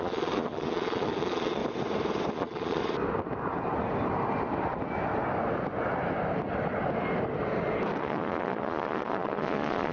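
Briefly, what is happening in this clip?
Steady drone of flight-line machinery and engines.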